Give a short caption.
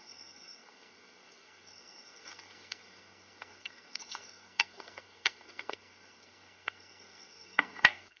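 Knife slicing fresh ginger root on a wooden cutting board: scattered sharp knocks of the blade striking the board, a few of them loud.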